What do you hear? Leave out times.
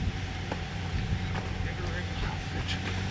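An engine running steadily.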